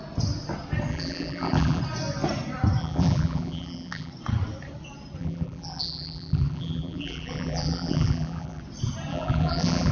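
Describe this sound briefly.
Futsal ball being kicked and bouncing on a hard indoor court, a string of short thuds at irregular intervals echoing in a large hall, mixed with players' shouts.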